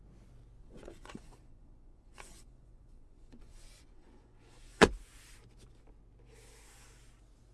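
Hard plastic center-console parts being handled: a few short rubs and scrapes, a single sharp click a little after four and a half seconds in, and a longer rub near the end, over a low steady hum.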